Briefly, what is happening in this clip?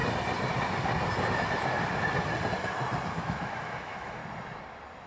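Passenger train hauled by an electric locomotive passing close by at speed.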